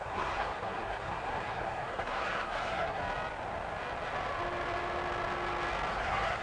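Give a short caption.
Crowd noise: a steady roar of many people, with faint voices and whistle-like tones coming through it.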